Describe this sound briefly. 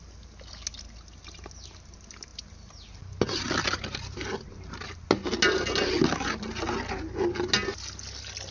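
Liquid trickling and sloshing, with scattered clicks and knocks.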